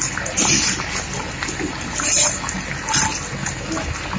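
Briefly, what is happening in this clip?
A spoon scraping and knocking against a kadhai while stirring a thick chutney.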